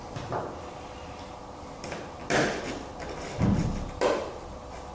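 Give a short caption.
Hands handling a circuit board and clear acrylic kit parts on a cutting mat: a scattered series of sharp clicks and taps as the pieces are moved, fitted and set down, over a faint steady hum.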